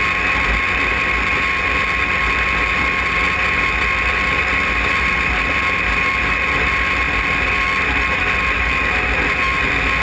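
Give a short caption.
Arctic Cat Wildcat side-by-side driving steadily at about 90 km/h on a dirt road: engine and road noise in an even drone with a low rumble and a thin steady whine, picked up by a camera mounted on the hood.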